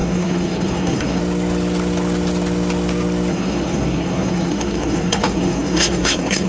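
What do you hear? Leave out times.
Short clicks and knocks of a plastic bottle and a metal spoon being handled as crushed snail is put into the bottle.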